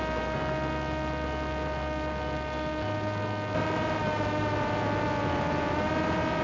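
Parrot Disco fixed-wing drone's electric motor and pusher propeller running as a steady whine while the drone climbs, over a steady rushing noise. The pitch dips slightly about four and a half seconds in and comes back up near the end.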